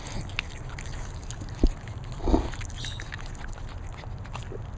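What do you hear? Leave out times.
A schnoodle dog chewing and crunching a grasshopper, with scattered small clicks and a few louder crunches.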